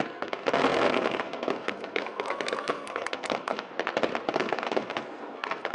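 Aerial fireworks going off in rapid succession: a dense stream of bangs and crackles, thickest about half a second in.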